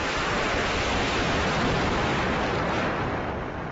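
Loud, steady rushing noise of air blasting over a rocket-mounted action camera in flight, dipping slightly about three and a half seconds in.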